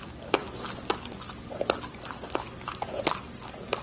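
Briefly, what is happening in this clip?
A beagle chewing crunchy dog treats: irregular crunches and jaw smacks, with a steady hum behind in some stretches.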